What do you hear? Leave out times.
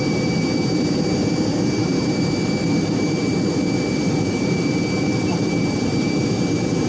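Airliner cabin noise in flight on approach to landing.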